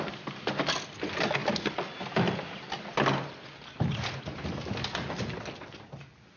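Wooden knocks, thumps and clatter around a horse-drawn buggy as men climb aboard, dying away about five and a half seconds in, then one short knock near the end.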